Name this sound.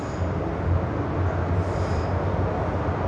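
subway train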